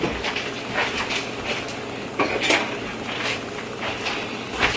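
Avocado oil heating in a cast iron Dutch oven, giving faint, scattered ticks and crackles, with a few sharper pops about half a second in, around two and a half seconds, and near the end.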